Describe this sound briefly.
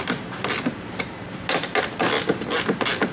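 Irregular clicking from a 90-degree screwdriver with a Phillips bit as the mud flap screws are tightened down.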